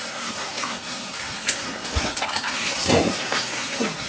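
Light water splashing and a washcloth rubbing on a baby in a shallow bath, with a few small clicks and drips. A brief voice sound about three seconds in.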